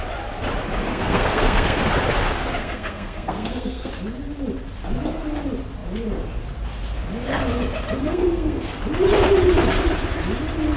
mooste, estonia, pidgeons in a abandoned farm building
Põlvamaa, Estonia, 23 April